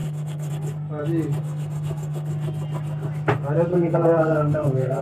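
Steady low hum, with a voice in the background twice and a sharp click about halfway through.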